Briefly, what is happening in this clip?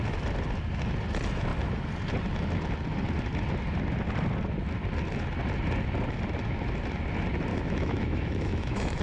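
Steady, loud wind rumble buffeting the microphone of a camera mounted on a road bike racing at about 30 mph.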